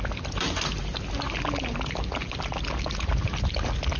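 Several Shih Tzu puppies lapping liquid from a shallow stainless steel tray: a rapid, overlapping run of wet laps and clicks.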